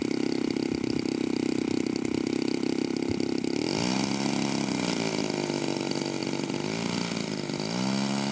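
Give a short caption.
DLE 35cc single-cylinder two-stroke petrol engine on a large RC Spitfire model.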